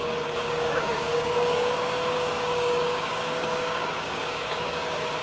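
Engine idling with a steady drone and a thin, even whine, with voices faintly in the background.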